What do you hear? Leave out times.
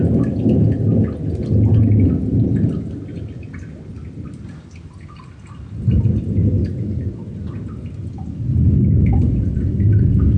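Thunder rumbling in two long rolling peals.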